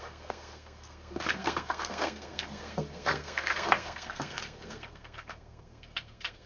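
Scraping, rustling and clicking of someone moving about and handling things in a cramped metal compartment. The flurry starts about one and a half seconds in and lasts a few seconds, with a few single clicks near the end. A low steady hum sits underneath.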